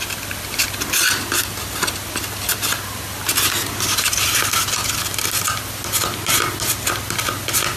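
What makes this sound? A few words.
paper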